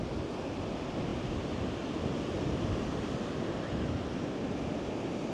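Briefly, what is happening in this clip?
Ocean surf washing onto a sandy beach, a steady rushing noise that grows slightly louder over the stretch, with wind buffeting the microphone.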